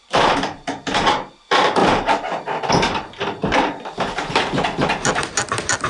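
Footsteps on an old wooden staircase: shoes knocking on the worn treads, with the loosened treads and stringers creaking and clicking in a quick run near the end.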